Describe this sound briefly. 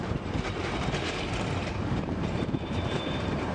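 71-623.02 tram running along its track: a steady rumble of wheels on the rails, with scattered short knocks and clicks.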